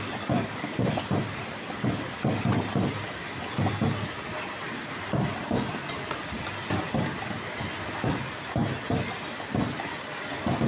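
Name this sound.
packing line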